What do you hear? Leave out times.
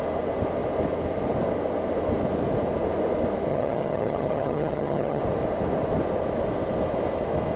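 Motorcycle engine running and wind rushing past, heard from on the bike while riding at about 40 mph.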